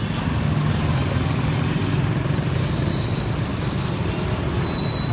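Steady low noise of city street traffic, motorcycle and car engines running close by, with a faint high tone twice.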